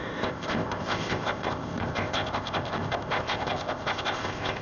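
Scratch-off lottery ticket being scratched with a hand-held scratcher tool: quick, irregular scraping strokes across the coating, several a second.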